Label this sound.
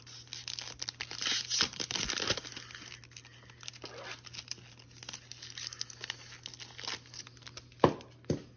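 foil wrapper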